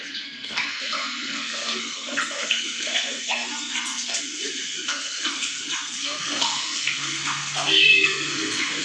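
A large mastiff-type dog eating soaked kibble and boiled pork from a steel bowl: wet, irregular chewing and lapping, many small clicks in quick succession, with one brief louder sound about seven and a half seconds in.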